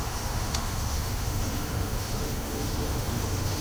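Steady background hiss with a low hum, the recording's own noise floor, with one faint short tick under a second in.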